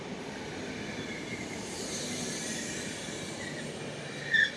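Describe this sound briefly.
RegioJet passenger coaches rolling past on the rails.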